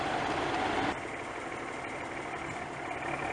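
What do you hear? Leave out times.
1981 Peterbilt dump truck's diesel engine running steadily.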